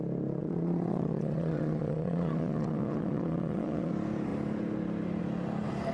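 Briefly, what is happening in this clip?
Motor scooter engine idling steadily.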